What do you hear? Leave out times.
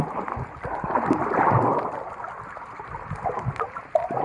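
Muffled rush and swish of water around an Insta360 GO 3 action camera held underwater, rising and falling irregularly and dull, with little above the low-middle range.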